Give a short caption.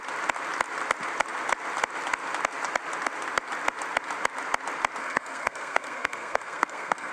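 Congregation applauding.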